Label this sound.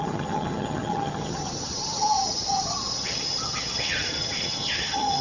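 insects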